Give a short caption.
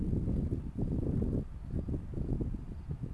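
Wind buffeting the microphone.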